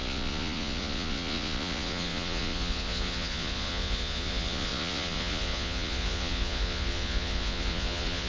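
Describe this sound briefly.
EMD G8 diesel-electric locomotive BB200 21, built in 1957, pulling a passenger train away and passing close by with its two-stroke EMD 567 diesel engine running.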